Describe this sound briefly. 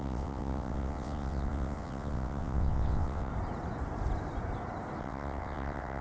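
Boeing 787-8 airliner on short final approach, its jet engines a steady distant rush over an uneven low rumble. Faint bird chirps sound above it.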